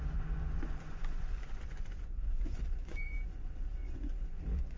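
Land Rover Defender 110's Td5 five-cylinder turbodiesel running under load as the truck pushes through deep snow, a loud, steady low rumble whose note shifts about two seconds in, with a few scattered light knocks.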